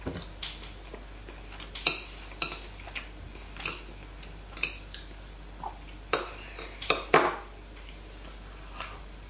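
Metal chopsticks clicking and tapping against a ceramic plate, in short, sharp, irregular taps about once or twice a second, with a cluster of louder ones a little past halfway.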